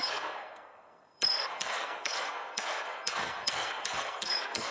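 Smith & Wesson M&P 22 pistol firing .22 LR rounds: one shot, then after a pause a quick string of about nine more, roughly two a second. Each shot is followed by the high ring of a small steel plate being hit.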